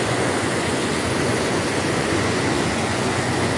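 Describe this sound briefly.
Waterfall water rushing over rocks, a loud, steady rush.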